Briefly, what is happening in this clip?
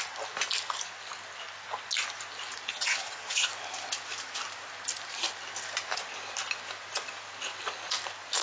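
Close-miked chewing and mouth sounds of a person eating chicken liver and gizzard adobo by hand.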